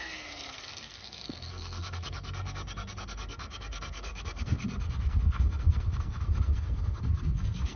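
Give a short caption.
An electric polisher with a foam pad runs on the axe head.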